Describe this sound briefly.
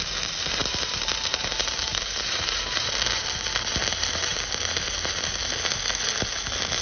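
Stick (MMA) welding arc burning steadily along steel with a coated electrode, fed by a Volt 2-in-1 inverter welder; the sound runs on without a break.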